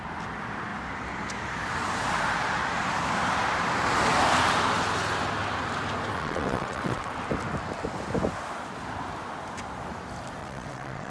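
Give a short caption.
Roadside traffic.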